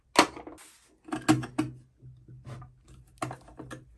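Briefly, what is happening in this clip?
Plastic clicks, taps and knocks as the rear and top covers of a Stihl chainsaw are unlatched and lifted off by hand.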